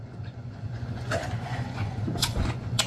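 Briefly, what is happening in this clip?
A man gulping ice water from a large glass jar.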